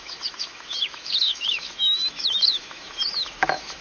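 Small birds chirping in many quick, short, high calls, with one short sharp sound near the end.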